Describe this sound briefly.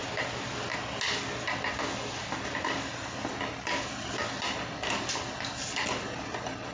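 Rolling pin clicking and knocking as dough is rolled out on a counter.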